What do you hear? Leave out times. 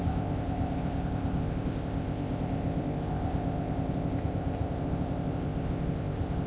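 Motorboat engine running steadily at speed while towing inner tubes, with the rush of the churning wake behind the stern.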